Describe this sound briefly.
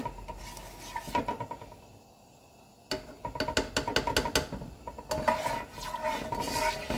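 Metal kitchen utensil scraping and clicking against a cooking pot in several short bursts.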